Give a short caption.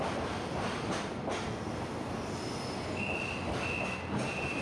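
Freight train of container-carrying flat wagons rolling past during shunting, wheels clattering over the rail joints in a steady run of clicks.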